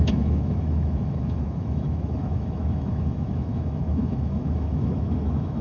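Steady low rumble of airliner cabin noise in flight, heard from inside the cabin, with one brief click just after the start.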